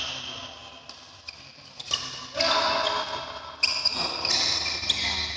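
Badminton rally: sharp racket hits on the shuttlecock every half second to second and a half, with short high sneaker squeaks on the court floor, echoing in a large hall.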